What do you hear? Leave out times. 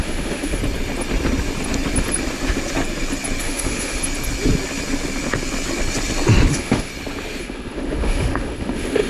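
Mountain bike riding over rough dirt and rock: steady rolling and rattling of the bike, with frequent knocks as the wheels hit bumps.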